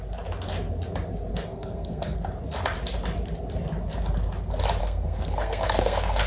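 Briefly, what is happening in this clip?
Plastic snack wrapping crinkling and crackling in irregular bursts as a package of wafer rolls is handled and pulled open by hand.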